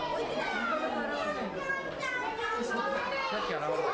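Many children talking and calling out at once in a classroom, their high voices overlapping into a continuous chatter.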